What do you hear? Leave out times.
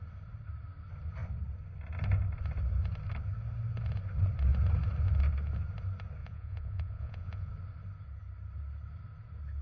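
Jeep TJ engine running at low speed as it crawls over a rocky trail, its rumble swelling and easing with the throttle, with scattered sharp knocks and clunks as the tyres and underside meet rocks.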